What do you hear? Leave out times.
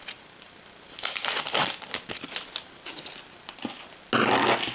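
Sticker packet being torn open and its wrapper crinkled, in short scattered rustles.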